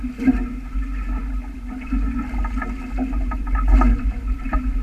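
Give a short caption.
Water rushing and splashing along the hulls of a sailing catamaran under way, with wind buffeting the microphone in a continuous, uneven low rumble.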